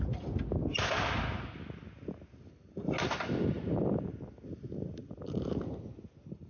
Soundscapes > Urban
Berlin church bells
Church/ cathedral bells ringing in the city centre of Berlin, Germany
bells, brass, berlin, church, germany, morning